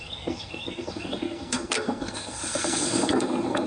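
Scattered metal clicks and clacks from hand-pumping the fuel system of a stopped Fuller & Johnson hit-and-miss engine to prime it, the loudest a sharp double click a little under two seconds in. A short hiss follows for about a second before another click.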